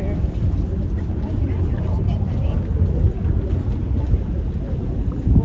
Soundscapes > Urban
Cars Recorded on August 31st at the RoosRoast cafe on Rosewood St, Ann Arbor, MI. Recorded on iPhone 13 mini. Dog leashes audible at various points.
cafe, conversation, dogs